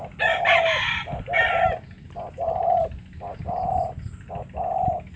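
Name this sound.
dove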